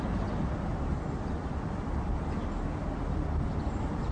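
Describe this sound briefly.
Steady low rumble of distant electric trains. First a Trenitalia E.464 electric locomotive-led train moves away.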